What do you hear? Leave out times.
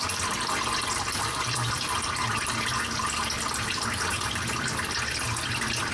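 Engine oil draining from the open sump of a 2001 Toyota Yaris Verso into an oil drain pan, a steady pouring trickle.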